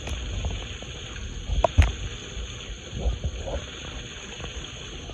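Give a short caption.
Chicken pieces deep-frying in hot oil in a frying pan: a faint, steady sizzle with a few sharp pops of spattering oil.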